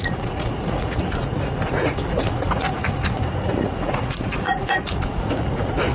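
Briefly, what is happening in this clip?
Close-miked eating sounds: wet chewing, lip smacks and mouth clicks, with gloved hands tearing soft boiled egg white in chili oil. Many small irregular clicks over a low steady hum.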